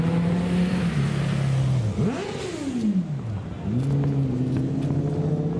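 An engine running steadily, revving up sharply about one and a half seconds in and winding back down before settling to a steady run again.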